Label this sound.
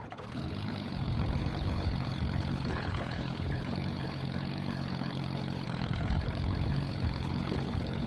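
tractor engine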